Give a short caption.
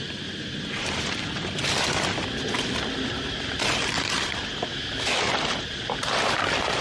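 A machete slashing at undergrowth and dry leaf litter.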